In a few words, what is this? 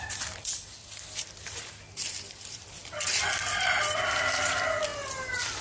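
rooster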